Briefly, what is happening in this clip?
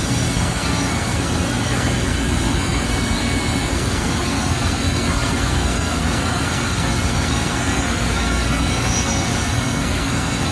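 Steady machine-shop noise: a constant low hum with hiss from running machinery, with no single event standing out.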